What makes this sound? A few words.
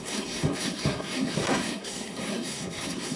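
chipping hammer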